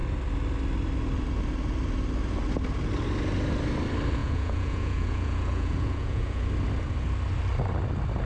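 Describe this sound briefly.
Adventure motorcycle running steadily under way on a dirt and gravel road, with a heavy low rumble throughout.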